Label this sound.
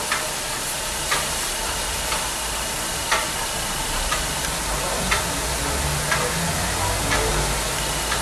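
ticking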